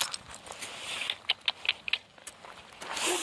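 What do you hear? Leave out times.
Central Asian shepherd puppies' paws crunching and clicking on loose gravel.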